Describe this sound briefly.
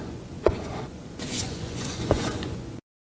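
A person moving about a quiet room: scattered light knocks, taps and rustling.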